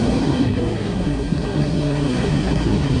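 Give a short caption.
A coal train passing close below.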